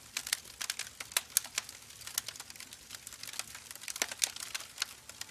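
Wood campfire crackling, with irregular sharp pops, several close together at times.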